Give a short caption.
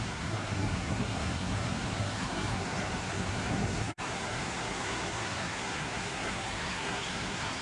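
Steady rushing noise of wind and water on open sea.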